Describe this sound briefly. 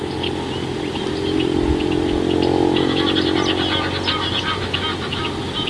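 Small birds chirping and twittering.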